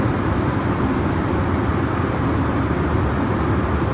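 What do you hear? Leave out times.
Steady engine and airflow noise heard inside the cabin of an Airbus A320 airliner, a broad rumble with a constant hum.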